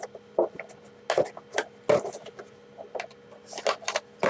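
HeroClix booster pack and the plastic-wrapped figures inside being handled: a string of short, sharp crinkles and crackles.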